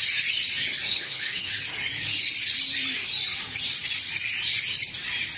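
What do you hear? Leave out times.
Small caged parrots chirping and twittering in a dense, unbroken high-pitched chatter.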